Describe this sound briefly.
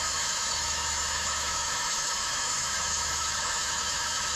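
Small pneumatic right-angle cut-off tool running at full speed, its thin wheel cutting a circular hole through a steel plate: a steady high whine with a strong hiss.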